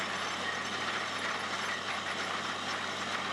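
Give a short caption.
Truck-mounted borewell drilling rig running steadily while drilling, its engine and machinery droning loudly.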